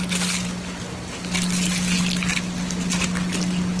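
Plastic cling film crinkling in a few short bursts as hands peel and handle it around a chilled sheet of butter, over a faint steady hum.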